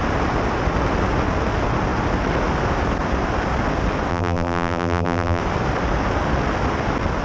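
Steady rushing wind and engine noise picked up by a camera mounted outside a high-wing light aircraft in flight. It cuts off abruptly near the end, leaving a faint steady hum.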